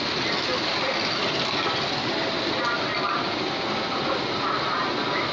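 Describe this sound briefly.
The KA Harina passenger train's coaches rolling past over a level crossing: a steady rumble and hiss of wheels on rail. Waiting motorcycles idle close by, and people talk indistinctly.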